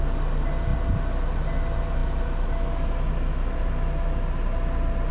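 A steady low mechanical drone with a faint constant whine, unchanging throughout.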